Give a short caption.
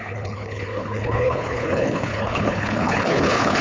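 JCB 3DX backhoe loader's diesel engine running and revving as the machine works, its note rising and falling with load.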